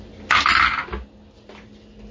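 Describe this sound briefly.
Kitchen clatter of cookware and utensils being handled: a few short knocks and clinks.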